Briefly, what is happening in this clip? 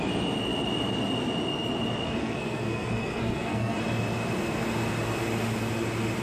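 An R160 subway train pulling into a station: a loud rumble of steel wheels on rail with some clanking.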